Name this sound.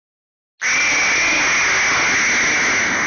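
noise burst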